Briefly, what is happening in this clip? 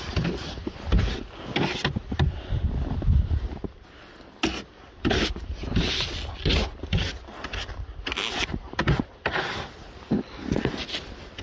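Snow brush sweeping snow off a car in quick, uneven strokes, the bristles scraping over the bodywork, with a few sharp knocks along the way.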